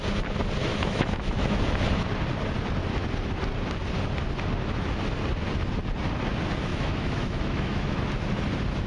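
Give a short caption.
Twin outboard motors running at cruising speed, with water rushing along the hull and heavy wind buffeting the microphone.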